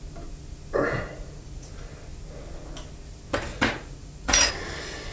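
A few light clicks and clinks of a dial test indicator and its metal mounting being taken off the milling machine setup by hand. The loudest, about four and a half seconds in, is a metallic clink with a brief ring.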